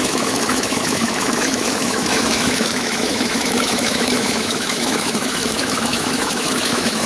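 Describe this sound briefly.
Shallow water trickling and flowing steadily over sand, a continuous even rush with no distinct splashes standing out.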